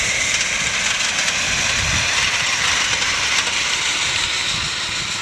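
Steady hiss of steam from a 3-1/2 inch gauge live steam CPR Hudson model locomotive as it runs past pulling riders, easing slightly near the end as it moves away.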